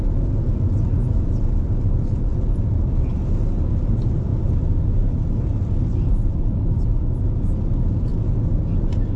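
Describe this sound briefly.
Steady road noise heard from inside a car cruising on a wet expressway: a deep, even rumble of engine and tyres with a hiss of tyres on the wet road above it.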